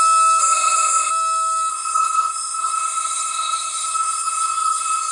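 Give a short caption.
Small DC motor spinning a plastic fan, driven by a PWM speed controller and run up to full throttle.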